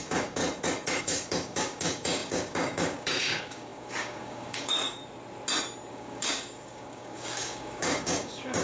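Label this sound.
hammer on anvil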